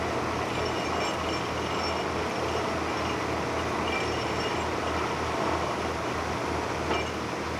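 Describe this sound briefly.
Truck-mounted borewell drilling rig drilling: a loud, steady machine drone with a fast, even low pulsing.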